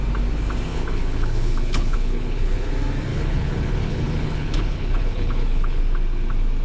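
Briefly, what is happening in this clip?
In-cab sound of a Mitsubishi Fuso Super Great heavy truck on the move: a steady engine and road rumble. Over it runs an even ticking like a turn-signal indicator.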